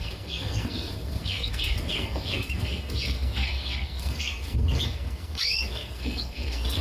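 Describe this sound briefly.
A mixed flock of canaries and small finches in an aviary, chirping and twittering without pause, with wings fluttering.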